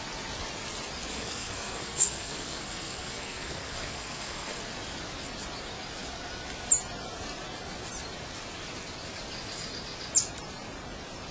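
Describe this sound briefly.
Birds chirping over a steady hiss of background ambience.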